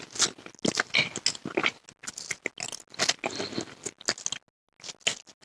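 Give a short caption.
Crisp chocolate crunching and crackling close to the microphone: a quick, irregular run of small cracks and clicks.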